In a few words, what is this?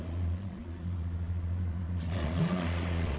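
car engine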